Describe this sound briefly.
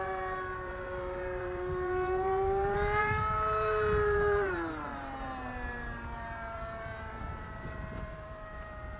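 Electric motor and propeller of an E-flite Scimitar radio-controlled model plane in flight, a steady whine.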